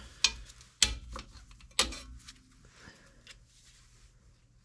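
Sharp metallic clicks and taps of a flathead screwdriver working at the lower return spring of a rear drum brake's shoe assembly, three louder clicks in the first two seconds, then fainter ones.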